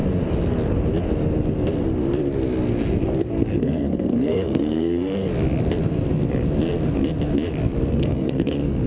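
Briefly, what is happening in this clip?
Dirt bike engine running hard around a motocross track, its pitch rising and falling again and again as the rider opens and closes the throttle and shifts gears.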